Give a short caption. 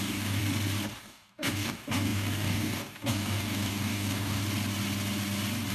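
Electric kitchen chopper motor running as it crushes Doritos tortilla chips into crumbs. It is switched on and off.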